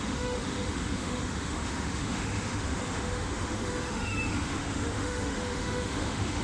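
Electric locomotive running close by: a steady, loud mechanical noise with a thin steady hum over it.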